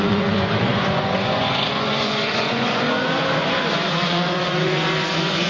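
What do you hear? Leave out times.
Mini stock race cars' engines running together as a pack, several engine notes rising and falling as the cars accelerate and lift around the track.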